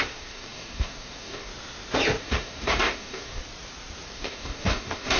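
Short rustles and scrapes of hands working the thin foam fuselage skin and a scrap of paper, pressing the glued skin down against the model's frame; about five brief bursts with quiet between them.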